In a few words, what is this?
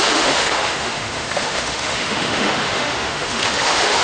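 rushing noise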